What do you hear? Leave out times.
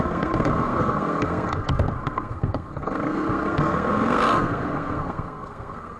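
Dirt bike engine being ridden over rough trail, its pitch rising and falling as the throttle opens and closes. Several sharp knocks, the loudest sounds here, come as the bike hits bumps.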